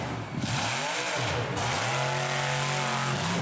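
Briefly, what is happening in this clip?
BigFoot monster truck's big engine running hard.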